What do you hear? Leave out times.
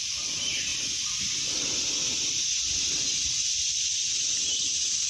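Steady high-pitched drone of insects calling in a cypress swamp, growing gradually louder.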